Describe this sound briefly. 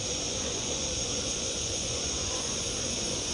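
Steady high-pitched insect chorus that runs on without a break, with a faint steady lower hum underneath.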